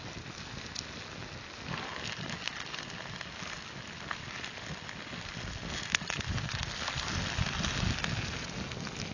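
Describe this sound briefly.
Wood fire crackling steadily with many small sharp pops beside a pan of hot potato gratin.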